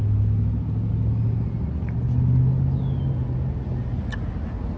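Steady low hum of a motor vehicle engine running, its pitch shifting up slightly about two and a half seconds in, with a single sharp click near the end.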